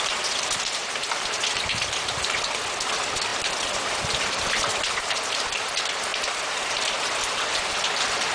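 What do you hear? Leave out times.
Heavy rain mixed with hail falling on wet stone paving: a dense steady hiss full of sharp ticks from individual impacts.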